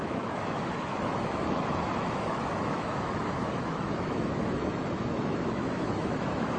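Heavy ocean surf: large waves breaking and washing over a rock pool's wall, a steady rushing noise without let-up.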